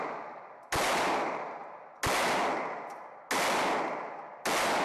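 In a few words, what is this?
pistol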